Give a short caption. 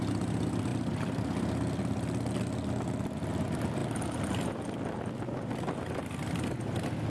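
Harley-Davidson V-twin motorcycle engines running steadily in a group ride, heard from a moving bike, with a couple of brief louder swells.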